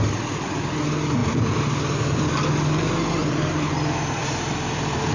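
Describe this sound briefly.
Side-loading garbage truck's diesel engine running steadily at low speed as it pulls up to kerbside bins.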